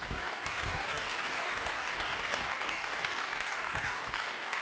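Audience applause: many people clapping, breaking out all at once and holding steady.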